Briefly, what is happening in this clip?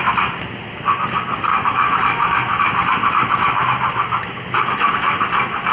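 Fresh ginger rubbed quickly back and forth on a small handheld grater.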